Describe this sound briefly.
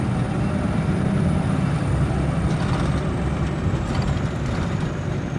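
Nissan Diesel Space Arrow RA coach's inline-six turbo diesel, heard from inside the cabin, pulling hard through its torque-converter automatic, with a high turbocharger whistle that rises with the engine.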